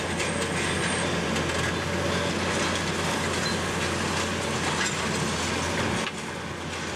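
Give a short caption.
Heavy diesel machinery running on a demolition site: a steady low engine hum under continual clattering and rattling of metal and rubble.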